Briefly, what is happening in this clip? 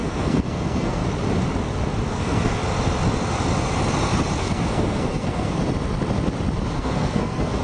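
Steady wind rush over the microphone of a camera on a moving motorcycle, with the motorcycle's engine running beneath it.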